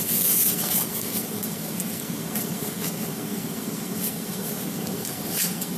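Paper being handled: faint rustling with a few light clicks and one sharper click about five and a half seconds in, over a low steady hum.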